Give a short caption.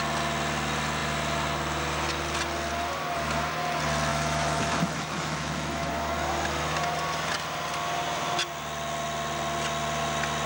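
The diesel engine of farm machinery running steadily at constant speed, a continuous hum of several steady tones that shifts slightly a few times.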